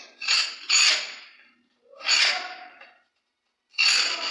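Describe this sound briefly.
Carbide-tipped tile scriber scratched hard across the glazed face of a ceramic tile in several short strokes, scoring a cutting line so the tile can be snapped.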